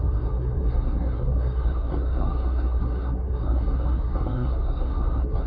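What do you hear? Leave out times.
Steady in-cabin driving noise of a car on the move: a low drone of engine and tyres on a wet road, heard from a dashboard camera inside the car.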